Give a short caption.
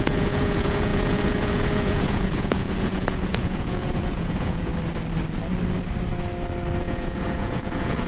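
Yamaha XSR900's inline-three engine through a Kelpi Custom Moto shorty exhaust, pulling up through the gears.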